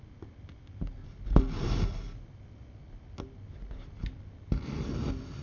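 Cotton embroidery thread drawn through 18-count cross-stitch fabric stretched in a wooden hoop, twice. Each stitch gives a small tick of the needle, then a brief dry hiss as the thread is pulled through.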